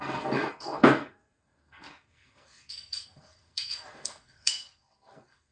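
Rummaging through metal sockets and tools while searching for a socket: a loud rattling clatter near the start, then scattered metallic clinks.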